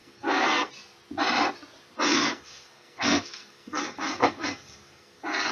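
Pen drawing on paper: about eight strokes, each under half a second, with a quick run of short ones around the middle.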